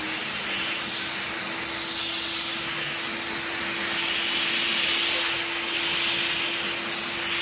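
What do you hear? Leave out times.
Greenworks 1700-PSI electric pressure washer running steadily while spraying soapy water through its foam cannon bottle attachment. A loud hiss of spray sits over the motor and pump's steady hum.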